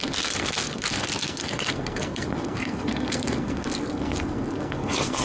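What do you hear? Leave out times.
Close-up eating sounds: bites and chewing of nasi ambeng in irregular short bursts, over a faint steady hum.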